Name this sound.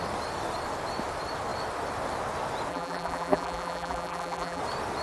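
outdoor ambience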